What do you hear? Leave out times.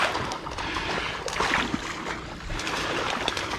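Water splashing and sloshing as someone wades through shallow, duckweed-covered swamp water, with a continuous run of small splashes.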